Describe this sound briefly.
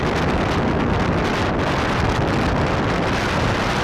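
Loud, steady wind rush on the microphone of a camera mounted on a motorcycle riding at road speed, with the motorcycle running underneath.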